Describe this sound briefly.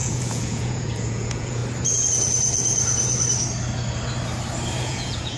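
Backyard ambience of birds chirping in many short high calls, over a steady low hum.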